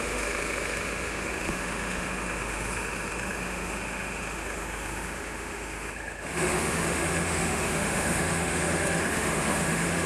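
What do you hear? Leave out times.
Powertrac Euro tractor's diesel engine running steadily as it pulls a disc plough.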